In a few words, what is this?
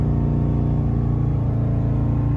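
truck engine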